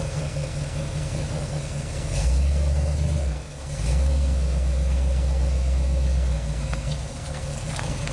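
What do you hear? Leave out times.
Early-1960s Ford pickup truck's engine running as it drives slowly past.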